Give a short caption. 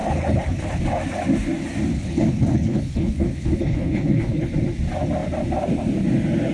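High-pressure washer jet blasting the underbody of a pickup truck: a loud, steady rush and hiss of water striking the steel chassis, exhaust and skid plates.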